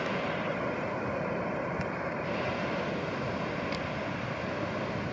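Steady roar of heavy surf from a large hurricane swell, with wind on the microphone.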